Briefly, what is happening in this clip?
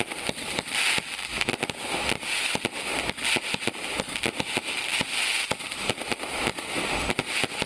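Aerial fireworks display going off.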